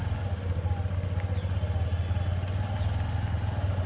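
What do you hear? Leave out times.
Motorcycle engine idling with a steady, even low note that does not change.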